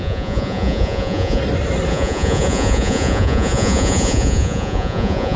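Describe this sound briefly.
Canadian National freight train passing close by, led by an SD70M-2 and a C44-9W diesel locomotive.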